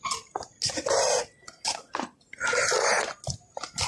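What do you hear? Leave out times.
Handling noise from a phone being carried at walking pace: irregular small clicks and taps.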